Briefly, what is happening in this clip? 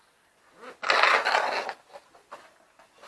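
Large sheets of scrapbook paper rustling and sliding against each other as they are handled and laid down, in several short bursts.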